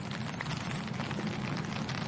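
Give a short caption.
Golf-course ambience: a low murmur of spectators over a crackly background hiss.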